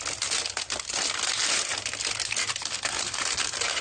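Clear plastic bags and film around toy parts crinkling and rustling as hands pull them open and off, a dense run of crackles with the loudest rustle about one and a half seconds in.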